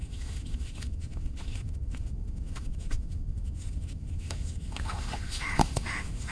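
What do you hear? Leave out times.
A steady low rumble with scattered small rustles and clicks.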